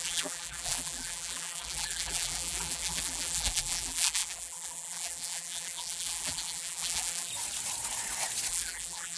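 Light rustling and snapping of dry grass and twigs as an African wild dog moves and rolls about, with scattered small bird chirps over a steady hiss.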